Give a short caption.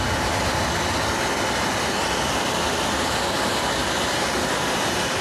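Pet blow dryer running, a steady loud rush of air with a thin high whine over it.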